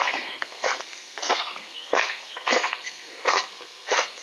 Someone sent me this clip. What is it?
Soundscapes > Nature
Footsteps through a wood
Walking on a dirt path through the woods at the beck in Keighley, West Yorkshire
walking, nature, field-recording, birds, footsteps